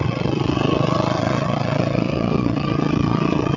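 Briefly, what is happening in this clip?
Motorcycle running steadily at road speed, with wind and road noise.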